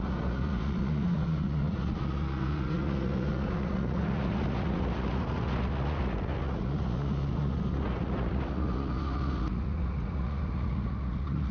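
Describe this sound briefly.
Yamaha FZ-09's inline three-cylinder engine through a full Akrapovič exhaust, heard from the rider's seat while riding, over wind noise.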